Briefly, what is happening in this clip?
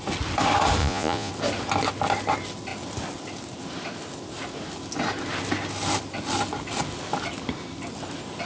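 Hands shaping a sticky bread dough of freshly milled flour on a cutting board: faint, scattered soft pats and squishes with light taps on the board.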